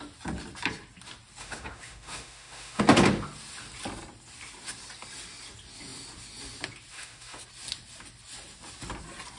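Hands and pliers working a rubber radiator hose and its clamp loose on the radiator neck: scattered clicks and knocks of handling, with one louder thump about three seconds in.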